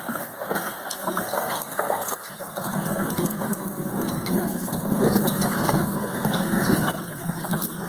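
Small hail pellets pattering on a concrete walkway as an even hiss. From about two and a half seconds in, a low rumble of thunder rolls underneath for several seconds.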